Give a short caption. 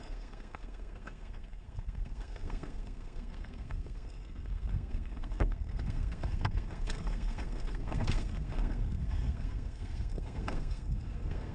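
Wind buffeting the on-bike microphone with a steady rumble of tyres on a dirt and leaf trail, and sharp knocks and rattles of a Scott Gambler downhill mountain bike over bumps.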